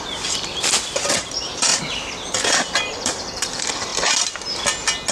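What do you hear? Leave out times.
Spade digging into rocky soil.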